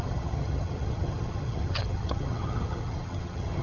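Steady low background rumble, with two brief clicks about two seconds in.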